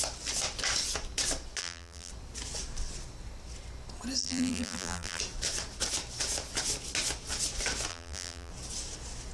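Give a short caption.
A deck of tarot cards being shuffled by hand: quick runs of flicking card sounds in two spells.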